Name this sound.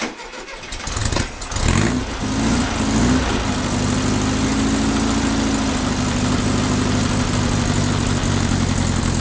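car engine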